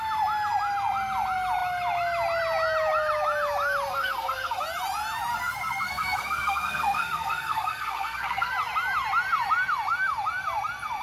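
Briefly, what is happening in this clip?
Several fire truck sirens sounding at once as the trucks pass in a line.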